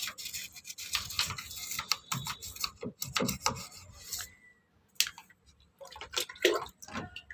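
Soapy toothbrush scrubbing the plastic drain-filter housing of an IFB front-load washing machine, a run of quick scraping brush strokes. There is a pause of about a second a little past halfway, then more strokes.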